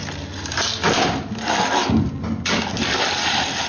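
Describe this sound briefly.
Steel bar chipping and scraping at a concrete slab: irregular knocks, with broken concrete crunching and rattling.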